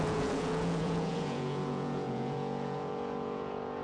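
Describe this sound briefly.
Two drag-race cars launching off the line and running down the eighth-mile at wide-open throttle, one of them on nitrous and the other naturally aspirated.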